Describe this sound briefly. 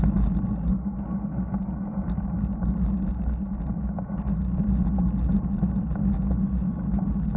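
Steady low rumble of wind and road noise on the microphone of a camera mounted on a bicycle riding along a paved road, swelling briefly a few times.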